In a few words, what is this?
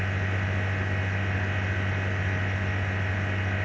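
hum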